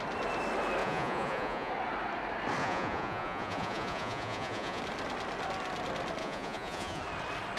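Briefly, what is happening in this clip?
Dense layered sound-collage texture of many overlapping wavering pitched sounds.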